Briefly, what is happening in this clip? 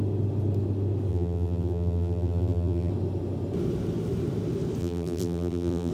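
Turboprop airliner's engines and propellers droning steadily in the cabin during the climb after takeoff, with a strong low propeller hum.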